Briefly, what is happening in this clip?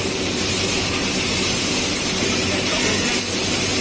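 Laser tube-cutting machine cutting a steel pipe: a steady hiss from the cutting head's gas jet over a machine hum.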